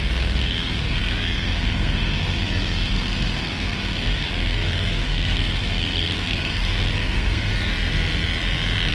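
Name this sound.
hair clippers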